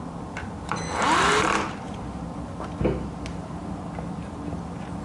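Electric screwdriver running in one short burst of under a second, about a second in, driving a screw at the load cell housing; its pitch rises and then falls, and the driver's torque is set to the lowest setting. A few light clicks of parts and tool being handled.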